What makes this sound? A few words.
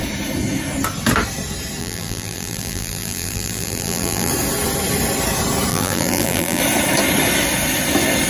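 brazing torch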